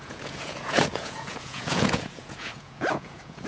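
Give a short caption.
Clear plastic sheeting rustling and crinkling as it is packed into a fabric duffel bag, with a few soft knocks.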